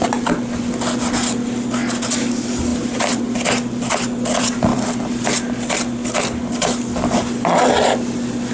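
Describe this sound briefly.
A small kitchen knife chopping strawberries on a plastic cutting board: a string of short, irregular knocks as the blade goes through the fruit and taps the board.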